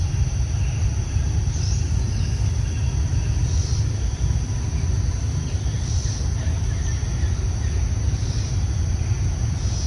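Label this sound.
insects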